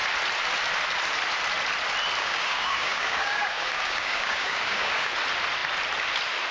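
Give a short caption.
Arena crowd applauding steadily throughout.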